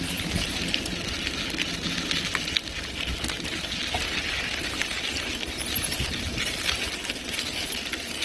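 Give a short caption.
Bicycle tyres rolling fast over a crushed-stone rail-trail surface: a steady gritty hiss full of small clicks and pings from the stones.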